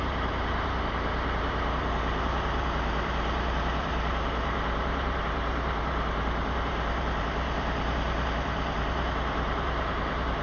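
A steady, low engine-like drone that holds the same pitch and level throughout.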